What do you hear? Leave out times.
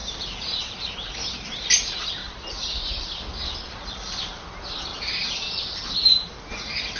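Birds chirping.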